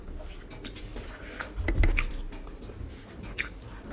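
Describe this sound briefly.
Close-miked eating by hand: chewing, and fingers mixing rice and curry on a plate, heard as many short, irregular clicks and smacks.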